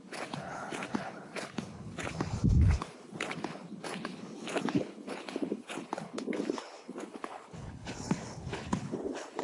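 Footsteps of flip-flops on asphalt at a walking pace, with the light slap and scuff of the rubber soles. A brief loud low rumble comes about two and a half seconds in.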